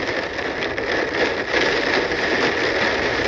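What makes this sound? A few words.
wind and rain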